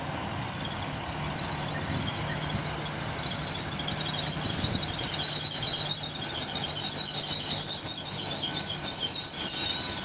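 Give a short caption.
GWR Class 802 bi-mode train arriving at a platform.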